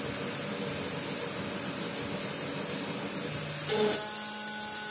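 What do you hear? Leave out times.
CNC router spindle with an end mill cutting a carbon fiber AR-15 forend tube turning on a rotary axis, with a steady grinding, rushing noise.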